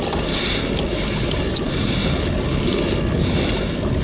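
Steady wind noise on the microphone over the wash of calm sea water around a kayak.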